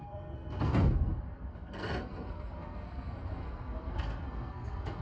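Sliding doors of a JR East E233 series commuter train closing: a loud thud about half a second in, then a shorter burst a second later, over the train's steady hum at a station stop.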